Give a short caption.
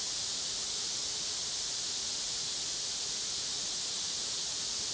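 Software-defined radio audio in USB mode from an Inmarsat L-band satellite downlink.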